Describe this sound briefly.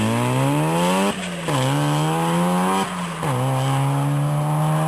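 Turbocharged Mazda RX-7 FD3S 13B-REW twin-rotor rotary engine, converted to a single T70 turbo, accelerating hard through the gears.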